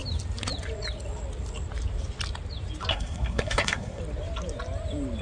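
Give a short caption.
Chickens clucking and calling in short bursts, with scattered sharp clicks and rustles from a cast net being picked apart by hand.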